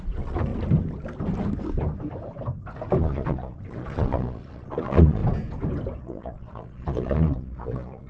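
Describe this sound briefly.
Small boat drifting with its motor off, water lapping and slapping irregularly against the hull.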